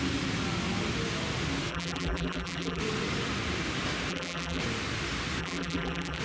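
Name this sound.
background noise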